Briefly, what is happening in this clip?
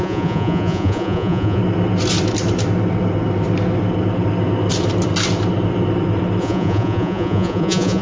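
Wooden skewers of chicken being set down and shifted on an aluminium-foil-lined tray: scattered short crinkles and taps of the foil, over a steady low hum.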